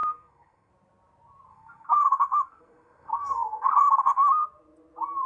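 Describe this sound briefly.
Zebra dove cooing.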